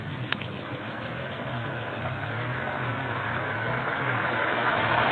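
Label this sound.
car engine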